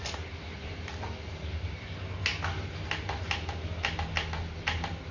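A scatter of light, sharp clicks at an irregular pace, most of them bunched in the second half, over a faint low steady hum.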